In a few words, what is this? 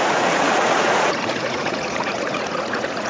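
stream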